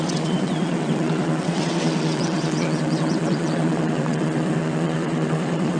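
Steady low mechanical hum outdoors, with a bird chirping a quick run of high notes about one and a half seconds in.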